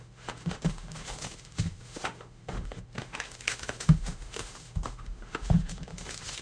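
Trading-card hobby boxes being handled and opened by hand: crinkling of wrapper and foil-pack packaging, with irregular light taps and scrapes of cardboard.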